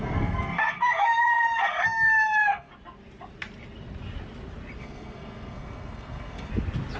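A rooster crowing once: a single cock-a-doodle-doo lasting about two and a half seconds, starting within the first second and cutting off sharply.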